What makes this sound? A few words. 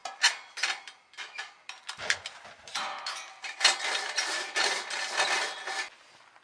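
clattering objects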